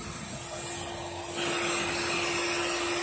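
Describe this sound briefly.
Vacuum cleaner running steadily with a constant motor hum, sucking through a ribbed hose as the nozzle is worked along a wall to pick up cockroaches.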